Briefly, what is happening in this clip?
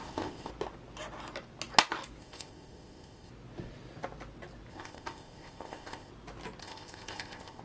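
Unpacking a boxed diecast model: metal twist ties and clear plastic packaging being handled, giving irregular small clicks and ticks.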